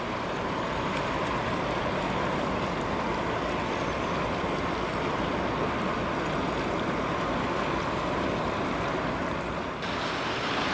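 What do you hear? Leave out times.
Waterside ambience.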